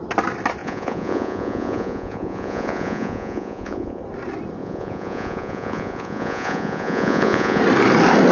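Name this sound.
skateboard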